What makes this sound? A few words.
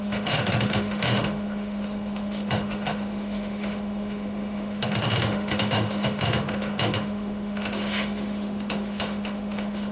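animal skinning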